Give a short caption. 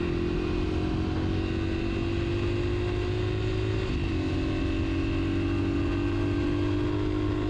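Honda XR80R's small single-cylinder four-stroke engine running at high revs under full throttle at speed.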